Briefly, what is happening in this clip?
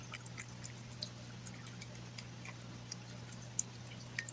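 Cat eating chunky wet food from a glass plate.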